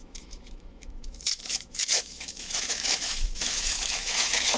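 Tissue paper crinkling and rustling as a small wrapped package is unrolled by hand: a few scattered crackles at first, then dense, continuous rustling from about one and a half seconds in.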